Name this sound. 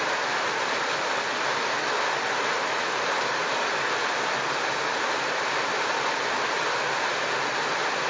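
water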